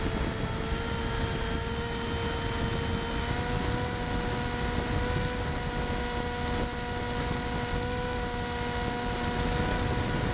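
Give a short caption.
FPV model airplane's motor and propeller heard from the onboard camera: a steady whine over heavy wind rush.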